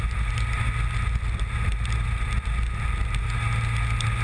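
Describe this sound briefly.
Honda VFR750 motorcycle's V4 engine running at a steady cruise under a heavy, even low rumble of riding noise.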